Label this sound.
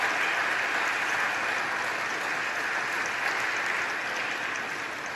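applause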